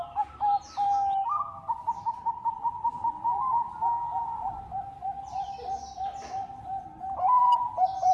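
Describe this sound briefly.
Zebra dove (perkutut, Bangkok strain) cooing continuously: phrase after phrase of rapid rippling, trilled coos, each opening with a short rising note, with brief high chirps between phrases.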